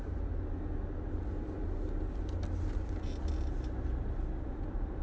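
Steady low rumble with an even background noise, like vehicle or traffic noise, and no clear separate events.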